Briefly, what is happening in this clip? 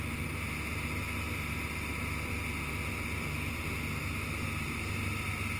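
Motor of a wooden pilot boat running steadily under way, a low even drone under the continuous rush of its wake and water along the hull.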